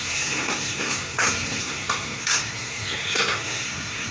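Tomatoes and a freshly added ground spice paste sizzling in a kadai while a steel ladle stirs them, with three sharp clinks of the ladle against the pan.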